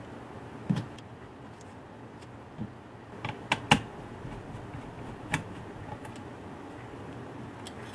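A few short, sharp clicks and taps of a small screwdriver and a hard M.2 NVMe SSD as the drive is unscrewed and lifted from its slot on a laptop's logic board, the loudest click about three and a half seconds in, over a faint steady hiss.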